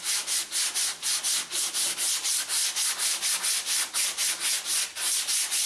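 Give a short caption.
Hand sanding block with 80-grit paper rubbed back and forth over a primed car fender in quick, steady strokes, cutting the guide coat and orange peel off the filler primer.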